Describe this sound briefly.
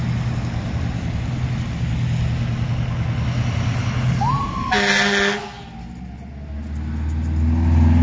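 Emergency-vehicle sirens sounded in short bursts.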